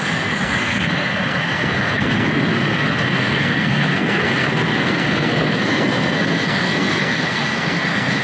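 Steady mechanical rumble with a thin high whine held throughout. A truck's tyres thump over the crossing just at the start.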